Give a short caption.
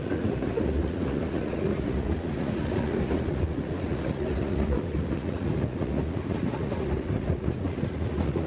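Freight train of covered hoppers and tank cars rolling steadily past at speed: a continuous rumble of steel wheels on the rails, with clacking from the wheels.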